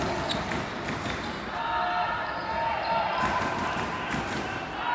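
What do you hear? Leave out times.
Indoor ultimate frisbee game: players' footfalls and thuds on a wooden sports-hall floor, with players' shouts repeating throughout, all echoing in the large hall.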